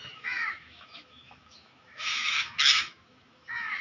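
Crow cawing: a short call near the start, two louder caws a little past halfway, and fainter calls near the end.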